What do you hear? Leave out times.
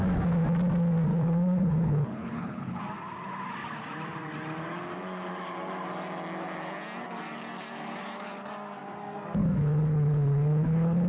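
Drift car engine held at high revs with tyre noise, heard on board during a tandem drift.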